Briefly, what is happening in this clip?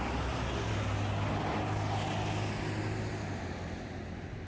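Road vehicle engines and traffic noise.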